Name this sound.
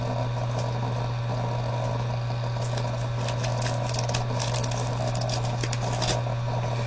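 foil wrapper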